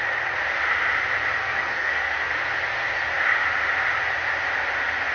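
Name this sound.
swamp ambience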